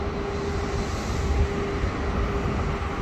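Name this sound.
track machine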